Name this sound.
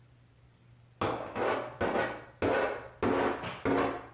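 door knocking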